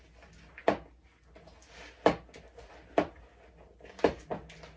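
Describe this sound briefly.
A spoon knocking against the side of a mixing bowl while stirring a thick, sticky mixture of oats, seeds, honey and almond butter.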